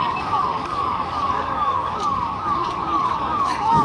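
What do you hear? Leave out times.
An emergency siren sounding a fast yelp.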